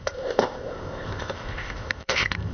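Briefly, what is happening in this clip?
Skateboard wheels rolling and carving over concrete: a steady rumble that swells and fades, broken by frequent sharp clacks and knocks of the board.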